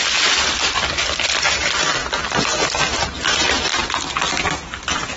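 Plastic packaging crinkling and rustling in quick irregular handling noises as an item is taken out, faint, stopping about five seconds in.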